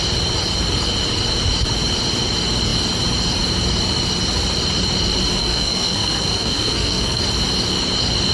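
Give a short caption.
Crickets chirping in a steady, high-pitched chorus that does not let up.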